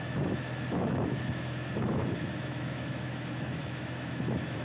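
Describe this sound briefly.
Auto-rickshaw engine running steadily under way, heard from inside the open cabin, with rough pulses over the drone.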